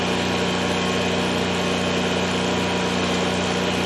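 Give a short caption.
Engine-driven high-pressure drain-jetting machine running steadily with a constant hum.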